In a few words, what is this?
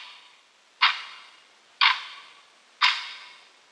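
wall clock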